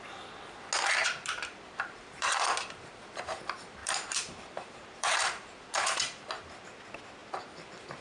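Hard plastic lids and cones of a Trixie dog strategy puzzle board clattering as a dog noses and paws at them: a string of short knocks and rattles, fewer near the end.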